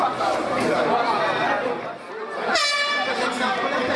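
Spectators shouting and talking around an MMA cage, then, almost three seconds in, a short, bright air-horn blast lasting about half a second.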